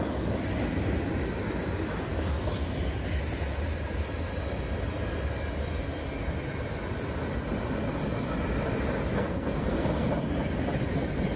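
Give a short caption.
Freight cars rolling steadily past: the rumble and clatter of steel wheels on the rails.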